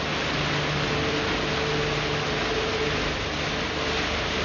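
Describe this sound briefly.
Harbour ferry's engine droning steadily under the rushing, churning water of the propeller wake at the stern.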